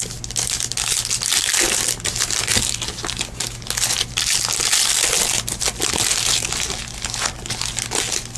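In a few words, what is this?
foil wrapper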